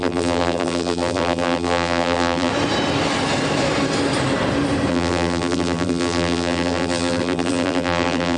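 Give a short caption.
Double-stack intermodal freight train's well cars rolling past at steady speed: an unbroken rumble of steel wheels on rail, with a steady hum running under it.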